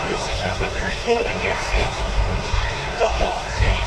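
A basketball being dribbled on a hardwood court, heard through the game broadcast over steady arena crowd noise, with a voice talking over it.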